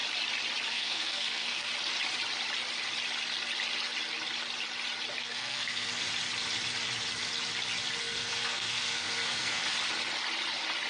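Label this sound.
frying oil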